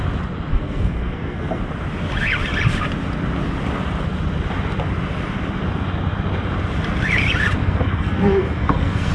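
Steady wind buffeting the microphone over water lapping against a kayak, with two faint brief high-pitched sounds about two and a half and seven and a half seconds in.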